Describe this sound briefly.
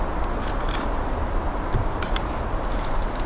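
Crackling and rustling of dry twigs and low shrubs on a forest floor as someone moves through them.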